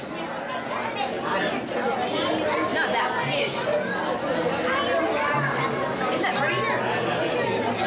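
Indistinct chatter of many people talking at once. The sound drops out completely for a moment a fraction of half a second in.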